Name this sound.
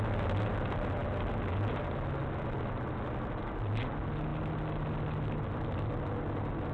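car engine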